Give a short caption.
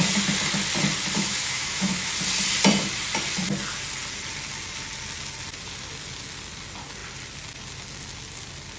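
Minced-meat masala with chopped onion and tomato sizzling in butter on a flat tawa.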